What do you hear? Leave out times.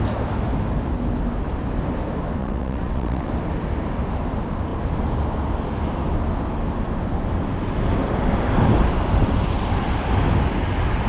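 Street traffic: a steady rumble of car engines and tyres, swelling louder several times as vehicles pass.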